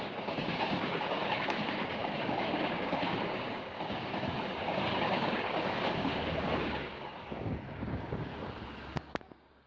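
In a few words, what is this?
passing train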